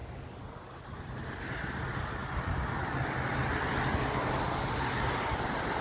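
Road traffic noise from cars passing on the street alongside, swelling louder about half a second in and then holding steady.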